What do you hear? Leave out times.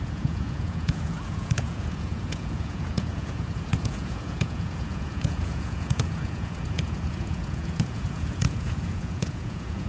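A football being kicked and controlled back and forth between two players in a passing drill.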